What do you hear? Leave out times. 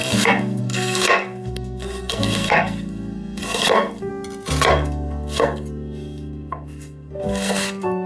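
Chef's knife chopping an onion on a wooden cutting board.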